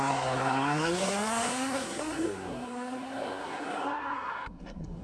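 BMW 540i's turbocharged 3.0-litre B58 inline-six with a downpipe, held at launch-control revs for about a second, then launching at full throttle. The revs climb, drop at an upshift about two and a half seconds in, and climb again.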